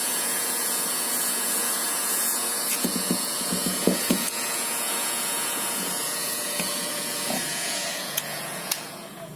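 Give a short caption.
Hot-air blower running.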